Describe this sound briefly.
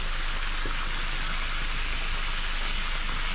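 A whole mojarra (tilapia) frying in hot oil in a pan: a steady, even sizzle.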